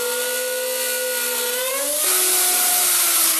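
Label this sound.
router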